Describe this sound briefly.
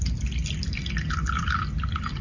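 A brewed drink poured from a glass server into a ceramic cup.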